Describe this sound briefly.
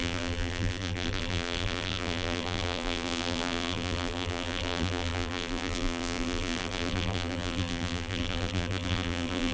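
Mountain bike riding fast down dirt singletrack: tyres rolling over the trail with continual small rattles and knocks from the bike, and wind rushing over the chest-mounted microphone, under a steady low hum.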